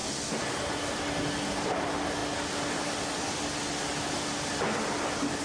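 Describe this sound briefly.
Sawmill profiling line running: a squared log cant moving on a powered roller conveyor while rotating cutter heads mill its sides.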